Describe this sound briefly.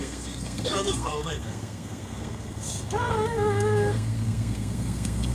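Semi-truck diesel engine running steadily, heard from inside the cab.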